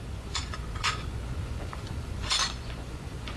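Several light, irregular clinks and clicks, like small china or metal objects touching, the loudest a little after halfway through, over a faint low hum.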